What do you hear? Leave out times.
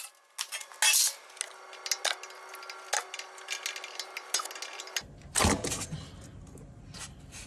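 Metal hand tools and fittings clicking and clinking against bolts and brackets under a car as the under tray and turbo actuator are unbolted.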